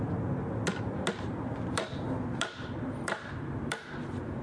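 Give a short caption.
Martinez M1 15-oz titanium framing hammer driving nails into a wooden beam: sharp single strikes on the nail heads, coming in irregular runs of several blows with pauses between. A steady hiss of background noise runs under the blows.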